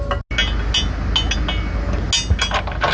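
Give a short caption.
Metal hand tools clinking and a socket ratchet clicking as frame bolts on a motorcycle are worked loose.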